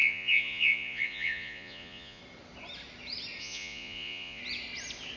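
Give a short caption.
Birds chirping and singing.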